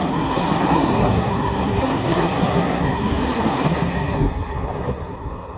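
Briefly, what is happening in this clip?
An SNCF electric locomotive hauling Corail passenger coaches passes close by at speed.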